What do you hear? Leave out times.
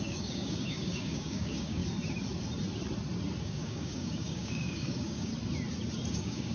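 Many small birds chirping and calling in a dawn chorus over a steady low rumble.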